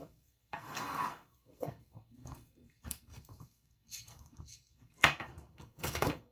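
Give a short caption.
Small clicks and taps of a hex driver and the plastic and metal parts of an RC crawler's front axle as a screw is driven into the steering knuckle. Four short, louder sounds stand out.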